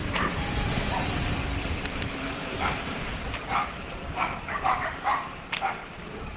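A dog barking in short bursts, about seven times, over a low steady rumble.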